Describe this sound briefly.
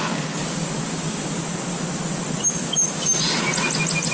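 A small bird chirping.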